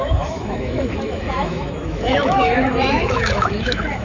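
Voices of people talking and calling out across the water, with no clear words, louder in the second half.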